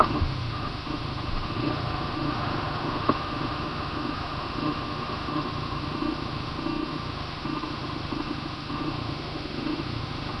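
Dirt bike engine running steadily with no revving: an even, pulsing low rumble, with a couple of faint clicks.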